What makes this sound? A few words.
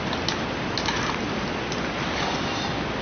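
computer clicks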